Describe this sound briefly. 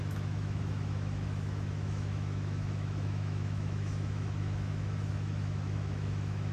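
Steady low electrical or machine hum at an even level.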